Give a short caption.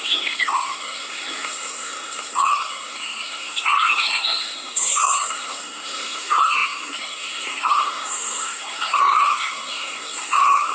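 Blue-throated barbet calling.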